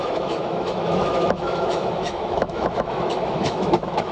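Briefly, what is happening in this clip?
DP railcar under way, its wheels clicking over rail joints through the running noise of the car.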